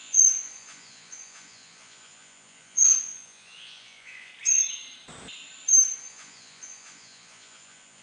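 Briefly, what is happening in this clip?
Forest bird calls.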